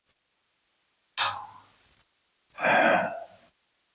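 A man's quiet sigh, a breathy exhale about three seconds in, preceded about one and a half seconds in by a brief sharp sound.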